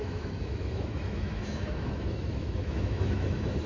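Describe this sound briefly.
Freight train's covered hopper and tank cars rolling past close by, a steady heavy rumble of wheels on rail with brief high-pitched wheel squeals now and then.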